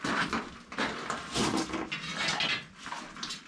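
Short, irregular scrapes and knocks of hand tools and props being handled and set down, a few times a second at most.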